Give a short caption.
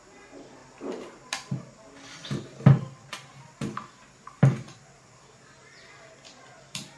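Scattered clinks and knocks of tools and metal drill parts being handled, at uneven intervals.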